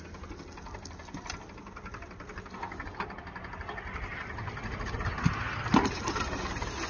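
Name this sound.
tractor engine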